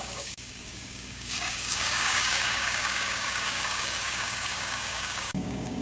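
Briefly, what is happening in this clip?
Garlic.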